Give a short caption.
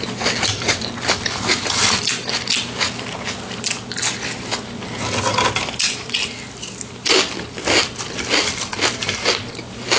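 Close-miked biting and chewing of a ham and cheese sub sandwich, with many irregular crunches and wet mouth clicks over a steady low hum.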